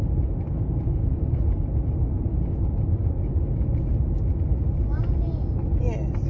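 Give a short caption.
Steady low road and engine rumble heard from inside a moving car's cabin.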